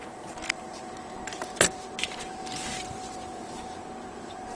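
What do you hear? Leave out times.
Scattered clicks and knocks from hands working the metal parts of an antique Frister & Rossmann sewing machine.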